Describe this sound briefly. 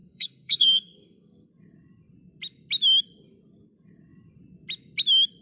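Ruby-throated bulbul (kutilang emas) calling.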